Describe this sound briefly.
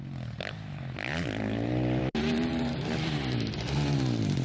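Dirt bike engine revving up and dropping off again and again as the rider accelerates around a motocross track, with the sound breaking off abruptly several times.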